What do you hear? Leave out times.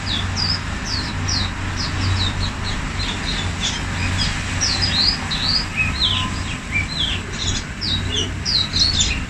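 White-eye singing in its cage.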